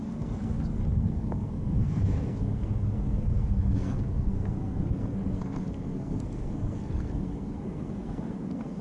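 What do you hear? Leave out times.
Motorboat engine running steadily, slowly fading as it moves away.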